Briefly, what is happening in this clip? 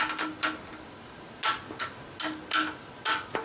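Socket ratchet clicking in short irregular runs, with light metal clinks, as the camshaft sprocket nuts and bolts on the timing chain are tightened.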